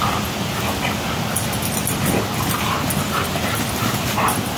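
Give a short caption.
Two dogs play-fighting.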